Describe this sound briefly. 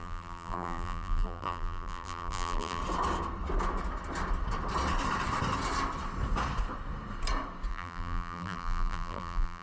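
A bin lorry's rear lift tipping a steel four-wheeled commercial waste bin into the hopper, over the lorry's engine running. Clanks and knocks come from the bin and lift mechanism, with two longer rushes of noise as the lift works and the rubbish empties.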